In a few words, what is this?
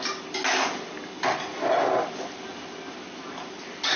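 pots and pans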